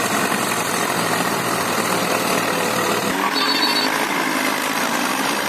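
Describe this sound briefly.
Several tractor diesel engines (Swaraj 744 FE, Eicher 5660, Mahindra 575 DI) running together under load as they pull a stuck tractor and its loaded cane trolley.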